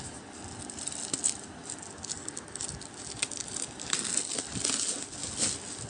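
Clear plastic wrap crinkling and crackling as it is pulled off a tightly wrapped rolled EVA foam yoga mat, in irregular crackles that get busier about three and a half seconds in.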